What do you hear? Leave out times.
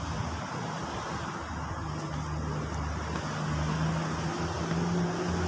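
Road traffic noise.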